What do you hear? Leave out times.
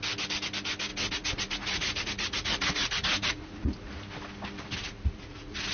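A brush scrubbing a wooden gunstock coated in acidic cleaning foam.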